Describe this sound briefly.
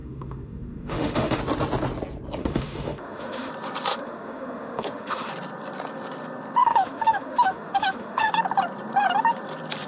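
Clear plastic food packaging crinkling as it is handled. Later comes a run of short, wavering pitched sounds over a faint steady hum.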